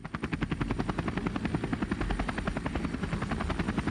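Helicopter rotor chopping with a rapid even beat of about eight pulses a second over a low rumble, starting abruptly just after the beginning.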